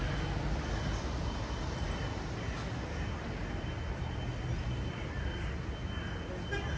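Street traffic: a vehicle engine rumbling close by over steady road noise, with a thin high steady tone from about two and a half seconds in and a few clicks near the end.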